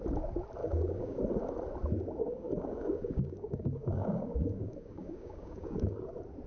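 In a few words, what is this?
underwater water noise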